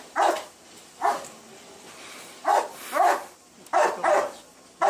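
A dog barking repeatedly: about seven short, loud barks, some coming in quick pairs.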